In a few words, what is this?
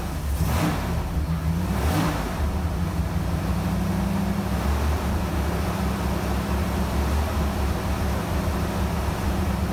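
car engine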